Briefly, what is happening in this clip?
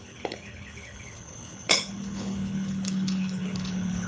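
Metal parts of a Honda Supra Fit engine's clutch assembly clinking as they are handled, a few sharp clinks.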